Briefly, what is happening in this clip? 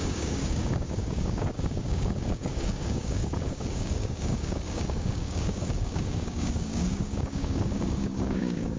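Riding noise from a motorcycle on the move: loud wind rush on the microphone over the running engine and tyres on asphalt.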